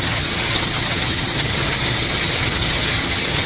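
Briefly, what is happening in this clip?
Torrential rain pelting the roof and windscreen of a car, heard from inside the cabin as a dense, steady hiss of drops, over the car's low, steady running rumble.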